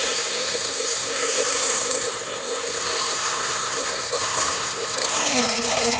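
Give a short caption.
Laguna Revo wood lathe spinning a dry tea tree branch while a gouge rough-turns it round: a steady motor hum under the rasping hiss of the cut.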